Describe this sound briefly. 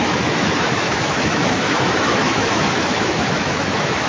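Muddy flash-flood torrent rushing and churning, a steady, unbroken noise of fast-moving floodwater.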